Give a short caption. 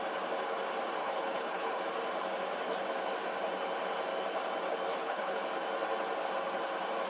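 Metal lathe running steadily in low back gear, taking a single-point thread-cutting pass on a 24 mm steel feed screw with a carbide insert: an even mechanical hum with several held whining tones.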